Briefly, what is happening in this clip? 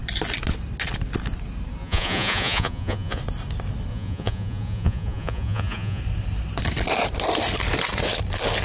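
Dry twigs and branches scraping and cracking right against the microphone as someone pushes through dense brush: many sharp cracks and scratches.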